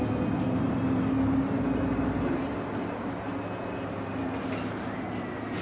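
Cabin sound of a 2019 Nova Bus LFS CNG city bus under way: the natural-gas engine and drivetrain running with a steady hum that eases down slightly partway through. A brief rush of noise comes near the end.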